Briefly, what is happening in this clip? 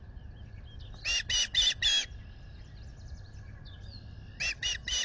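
Osprey calling.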